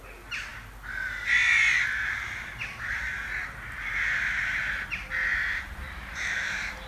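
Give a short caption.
A crow cawing repeatedly.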